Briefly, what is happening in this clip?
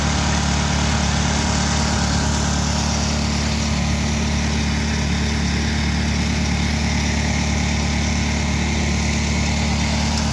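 Motor-driven grain mill running steadily while grinding finger millet into flour: a constant machine drone with a steady low hum.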